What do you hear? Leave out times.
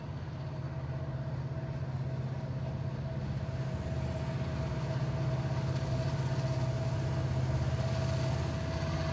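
Norfolk Southern diesel freight locomotives approach and pass beneath.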